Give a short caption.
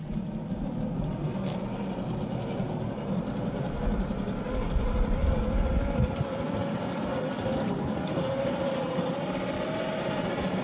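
Electric motor and drivetrain of a 1/10-scale RC crawler on an SCX10 III chassis running, a whining tone that wavers up and down in pitch with the throttle.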